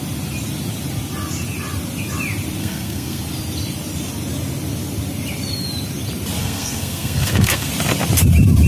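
Steady low background noise with occasional faint bird chirps. Near the end come two sharp clicks, then a louder low rumble.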